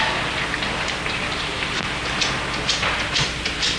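Low hiss with a few faint, scattered clicks, mostly in the second half.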